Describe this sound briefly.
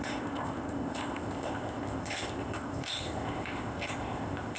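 Metal fork stirring chicken pieces in a yogurt marinade inside a glass bowl: irregular clinks of the fork against the glass with wet squelching of the coated chicken.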